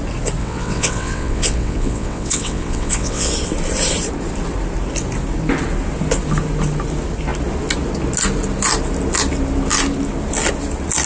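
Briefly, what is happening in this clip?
Close-up mouth sounds of a man chewing smoked dry pork and rice.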